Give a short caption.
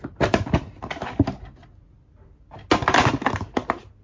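Hard plastic VHS cassettes and clamshell video cases being handled and set down: an irregular string of clacks and knocks with short gaps between them.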